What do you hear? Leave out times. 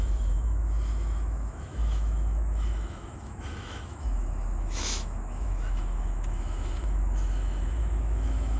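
A steady, high-pitched chorus of insects, with footsteps on the paved trail at a walking pace and a low rumble on the microphone.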